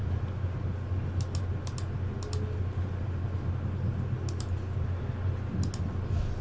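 Computer keyboard keys clicking sparsely, a few short pairs of clicks spread out with gaps between, over a steady low hum.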